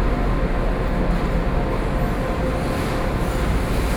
Changhua Station, Taiwan - station
From station hall to station platform, Zoom H4n+ Soundman OKM II
Changhua County, Taiwan, 8 October, 15:16